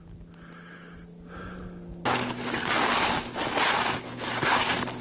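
Soft breathing, then from about two seconds in, snowshoe footsteps crunching through deep snow, roughly one step a second.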